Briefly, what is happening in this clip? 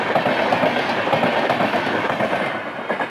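An express train of LHB coaches passing close at speed: a loud, steady rolling rush with rapid clickety-clack of the wheels over the rail joints.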